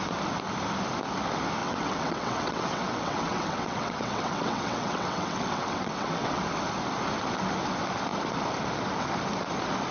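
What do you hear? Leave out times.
Steady hiss of falling rain with scattered sharp ticks of drops striking surfaces.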